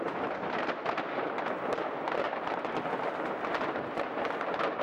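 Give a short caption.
Many fireworks and firecrackers going off at once, a dense, continuous crackle of bangs with no pause between them.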